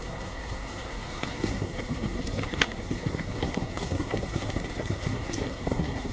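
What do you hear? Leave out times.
Chickens pecking scattered grain off hard ground: a dense patter of quick small taps, with a few sharper clicks.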